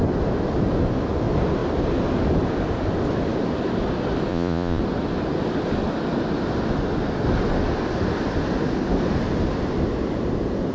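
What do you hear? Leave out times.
Ocean surf breaking and washing through the shallows as foamy swash, with wind buffeting the microphone.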